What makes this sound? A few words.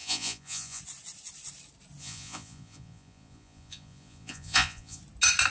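spoon and glass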